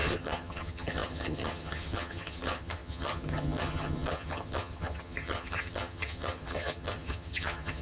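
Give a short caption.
Close-miked crunchy chewing and biting of spicy braised seafood with crisp bean sprouts, many short crisp crunches throughout.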